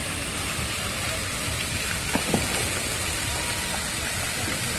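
Fountain jets splashing back into a pond, a steady rain-like hiss of falling water. Two brief clicks come about two and a half seconds in.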